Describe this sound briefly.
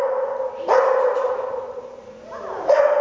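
A dog barking excitedly, about four loud barks, each ringing on and fading in the echo of a large hall.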